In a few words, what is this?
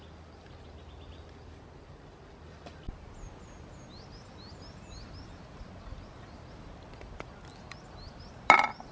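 pan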